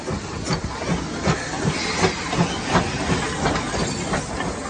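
Steam-hauled train running, with a regular beat about three times a second over a steady rumble and hiss.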